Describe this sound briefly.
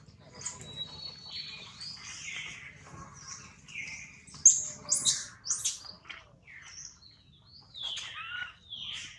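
Wild birds chirping and calling in forest trees, many short high calls and falling sweeps overlapping.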